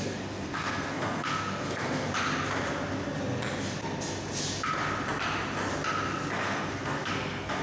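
Table tennis rally: the ball clicking back and forth off the table and the rubber-faced bats, about two hits a second, some with a short ringing ping.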